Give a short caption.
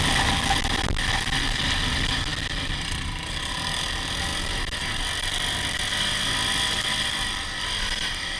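Sport quad's engine running hard through a helmet camera's microphone.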